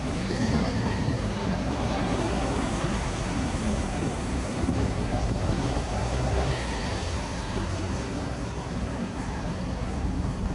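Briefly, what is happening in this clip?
Steady roadside traffic noise from city buses and cars on a busy multi-lane road, a continuous rumble without pauses.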